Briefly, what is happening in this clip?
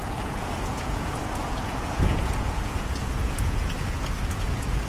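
Steady rain falling and pattering on stone and paving.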